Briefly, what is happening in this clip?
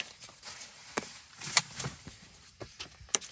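Scattered, irregular clicks and knocks of hand tools and metal and plastic parts being handled at the seat-mounting bolts on a van's carpeted floor.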